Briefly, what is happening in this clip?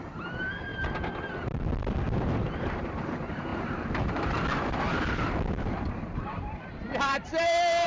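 Steel roller coaster train climbing slowly with a steady mechanical hum.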